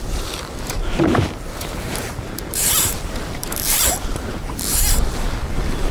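Fly line being stripped in by hand on a five-weight fly rod: three short rasps about a second apart as the line is pulled through the rod guides, with wind rumbling on the microphone.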